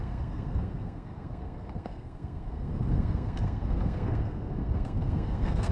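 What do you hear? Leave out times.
Mountain bike riding fast down a dirt trail: wind rushing over the action camera's microphone with tyre and chassis rattle, swelling and easing with speed, and a few sharp knocks as the bike hits bumps.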